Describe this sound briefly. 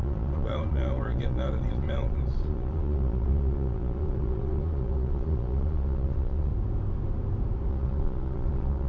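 Steady low rumble of a car's tyres and engine cruising at highway speed, heard from inside the moving car.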